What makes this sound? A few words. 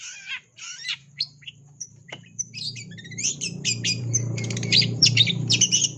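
shrike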